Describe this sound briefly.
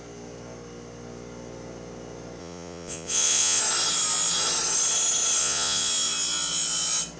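Bench grinder switched on and spinning up to a steady hum.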